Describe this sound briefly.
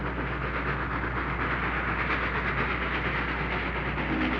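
Steam-hauled freight train running on the rails: a steady rushing noise with a fast, even beat.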